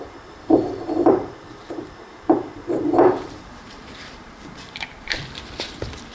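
Small clicks and short scrapes of steel ball bearings being pushed into the greased bearing cup of a bicycle pedal with a small tool, then of the pedal being handled and pressed together. A handful of sharp ticks, the loudest nearly three seconds in.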